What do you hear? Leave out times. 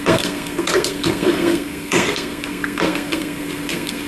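Dried guajillo and pasilla chiles frying in shallow oil in a nonstick pan, crackling as kitchen tongs turn and tap them against the pan: irregular sharp clicks.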